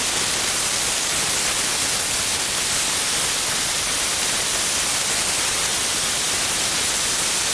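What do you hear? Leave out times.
Gas torch flame hissing steadily as it heats a steel parking brake lever.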